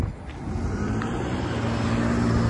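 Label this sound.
car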